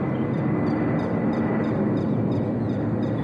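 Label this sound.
bird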